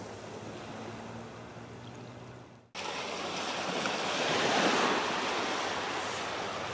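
Waves washing up on a sandy beach, softer at first. After an abrupt cut about three seconds in, the surf is louder and swells a little past the middle.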